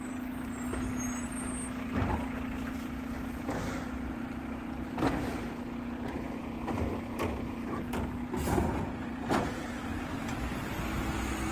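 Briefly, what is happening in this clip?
Split-body side-loader garbage truck on a Mack chassis, its diesel engine running with a steady hum as it drives up, with knocks and rattles from the body.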